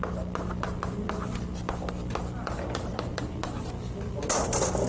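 Chalk tapping on a chalkboard as equations are written: about a dozen sharp clicks, two to three a second, then a louder, longer scratchy chalk stroke about four and a half seconds in.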